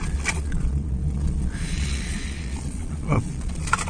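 Steady low rumble inside a car's cabin as it rolls slowly, with a single light click about half a second in.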